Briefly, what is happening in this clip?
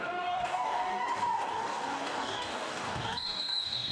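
A basketball bouncing on a hardwood gym floor during live play, with players' voices calling out, all echoing in a large sports hall.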